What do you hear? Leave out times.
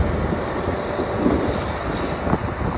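Diesel tipper truck running while its body is raised hydraulically to tip the load, with a steady whine over a deep engine rumble.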